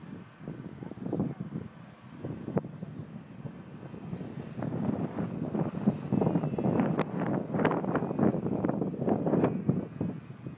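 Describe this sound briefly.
Strong gusty wind buffeting the microphone in uneven rushes.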